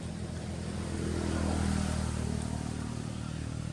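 A motor vehicle engine running nearby. It grows louder about a second in, peaks around the middle, then eases off, like a vehicle passing by.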